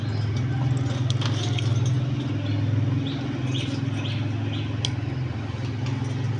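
Small clicks and rustles from rose-ringed parakeets picking seed off a cage floor, with a few faint short chirps, over a steady low hum.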